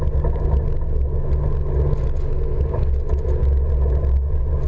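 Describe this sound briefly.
An SUV driving slowly through deep snow, heard from beside its wheels: a steady low rumble of engine and tyres ploughing snow, with a few faint clicks.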